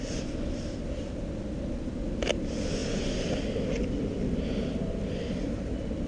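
Steady low outdoor rumble with no voices, with a single sharp click about two and a half seconds in.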